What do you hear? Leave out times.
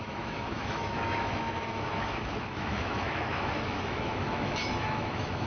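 Container wagons of a freight train rolling through a station: a steady, loud rumble and rattle of steel wheels on rail.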